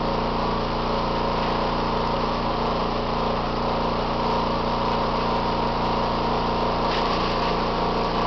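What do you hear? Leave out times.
Sawdust-feeding machinery running with a steady motor drone while it discharges sawdust into a bulk bag.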